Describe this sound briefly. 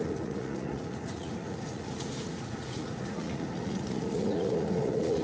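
A dove cooing in the background of woodland ambience.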